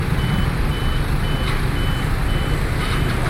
In front of a convenience store, Night traffic sounds, Binaural recordings, Sony PCM D50 + Soundman OKM II